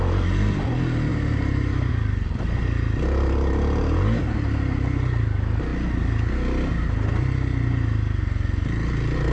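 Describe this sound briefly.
Kawasaki KLX300R dirt bike's single-cylinder four-stroke engine running under changing throttle while riding a trail, its pitch rising and falling.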